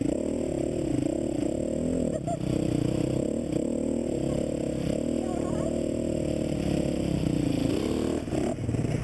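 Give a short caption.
Dirt bike engine running hard on a rough trail, revs rising and falling continuously with throttle changes, with some clatter from the bike over the bumps.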